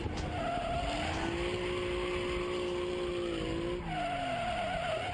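Ford Mustang drifting: the engine holds steady revs, then falls away in a downward glide about four seconds in, with the tyres squealing in two stretches.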